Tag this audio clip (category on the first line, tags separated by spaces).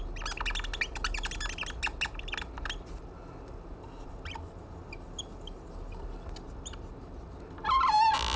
Sound effects > Objects / House appliances
Blue-brand dry-erase-marker marker dry-erase foley squeak dry erase Blue-Snowball